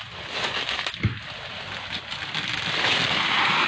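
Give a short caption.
A sapling being hacked at with a blade.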